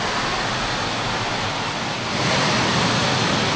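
Torrential rain pouring down, a steady hiss that gets a little louder about two seconds in.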